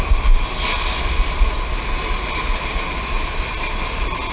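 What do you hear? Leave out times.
Propane torch on a Coleman canister burning with a faint steady hiss as its flame heats a turbo compressor wheel to expand it onto the shaft.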